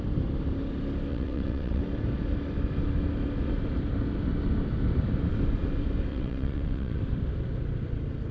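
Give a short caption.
Honda ADV150 scooter's single-cylinder engine running on the move, with a low rumble of engine and road noise.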